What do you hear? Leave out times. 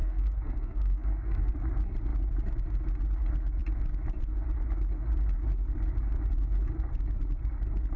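Dog scooter rolling fast over a gravel road behind a running sled dog: a loud, steady rumble of the wheels on the gravel.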